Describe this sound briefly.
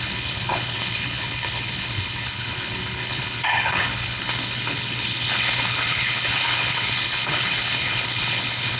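Sliced onion and garlic sizzling in hot oil in a stainless-steel skillet, stirred with a wooden spoon. A few sharp clicks come through.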